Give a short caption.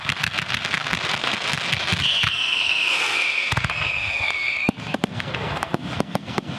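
Aerial fireworks going off in a rapid, continuous barrage of bangs and crackles.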